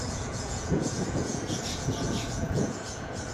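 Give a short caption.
JR Keiyo Line E233-series electric train running into the station, with wheel and rail noise as it draws up along the platform.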